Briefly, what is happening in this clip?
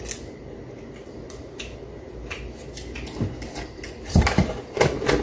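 Light plastic handling: a barbecue sauce packet being squeezed over a plastic soda cup.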